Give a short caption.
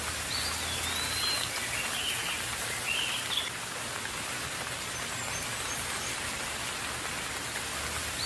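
Steady rain falling.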